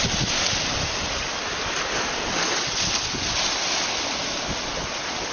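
Choppy sea surf breaking and washing in the shallows, a steady loud hiss, with gusts of wind buffeting the microphone.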